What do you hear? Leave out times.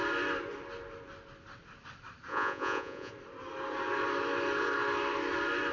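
Steam locomotive whistle sounding a series of blasts.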